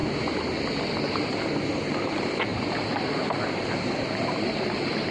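Steady low engine hum under a wash of wind-like noise, with three short sharp clicks about halfway through.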